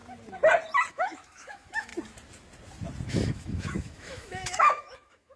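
A dog barking and yipping in a string of short, sharp calls, with a stretch of low, rough noise in the middle.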